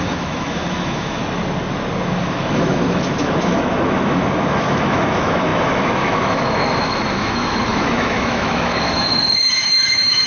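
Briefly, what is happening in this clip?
DB Class 218 diesel-hydraulic locomotive running into the station close by, its diesel engine and wheels making a heavy rumble.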